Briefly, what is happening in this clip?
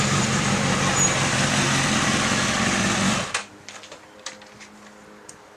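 Honda CB1000R inline-four with an aftermarket Scorpion exhaust, running at low speed as the bike rolls in and stops.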